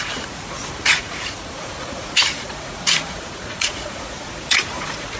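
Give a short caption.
A garden hoe chopping into soil.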